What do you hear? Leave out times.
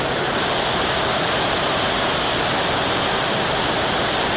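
Steady, loud rush of airflow over an outside-mounted camera on a propeller aerobatic aircraft in flight.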